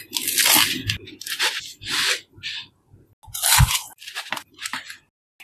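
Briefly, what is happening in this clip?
Knife cutting through a baked pizza's crisp, charred crust on a wooden board: a run of short crunching strokes.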